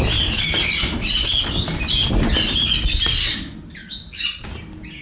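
Cockatiels squawking and flapping their wings in a wire aviary. The birds are agitated and restless, and the calls and flapping ease off about three and a half seconds in.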